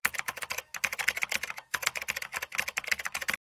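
A rapid run of sharp clicks like typing on a keyboard, several a second, in short runs with brief pauses. They stop shortly before the end.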